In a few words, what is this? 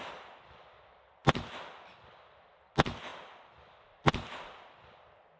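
pistol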